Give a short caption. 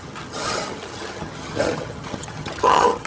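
A boulderer's hard exhalations and grunts under strain while pulling over the top of the problem.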